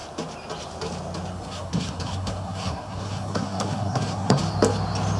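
A paintbrush dabbing and stroking paint onto the pitted steel lid of an ammo box in short, irregular strokes. Bird chirps sound behind it, and a low steady hum grows louder toward the end.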